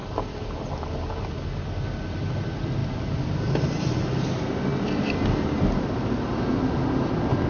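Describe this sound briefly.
Car running along at low speed, heard from inside the cabin with the windows down.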